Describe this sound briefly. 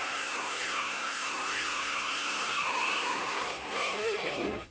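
Fingernails dragged down a board.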